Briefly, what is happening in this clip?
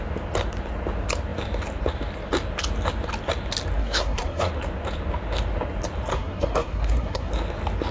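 Close-miked chewing of a mouthful of rice, chicken curry and raw green vegetable stems, with many small crisp crunches throughout.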